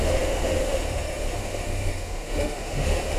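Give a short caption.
KTM 890 Adventure R's parallel-twin engine running steadily as the bike rides a gravel track.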